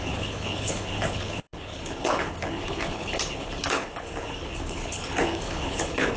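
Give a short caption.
Battery-powered rolling ball cat toy running: a steady whir from the small motor spinning a weight inside the ball, with irregular clicks and knocks as the hard ball rattles and bumps across a tiled floor.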